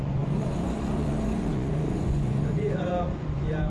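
A low, steady hum during a pause in the talk, with a man's voice starting briefly near the end.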